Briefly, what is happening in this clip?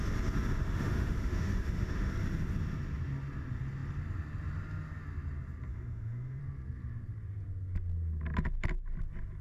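Snowmobile engine running hard.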